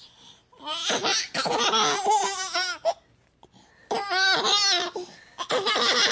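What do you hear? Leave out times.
A baby laughing in four or five bouts of high-pitched, rapid giggles, with short pauses between them.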